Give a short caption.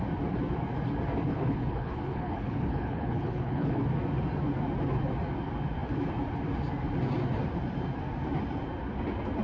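Running noise inside a JR East E217 series electric commuter train at speed: a steady rumble of wheels on rail.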